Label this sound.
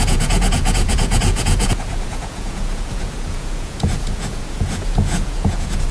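colored pencil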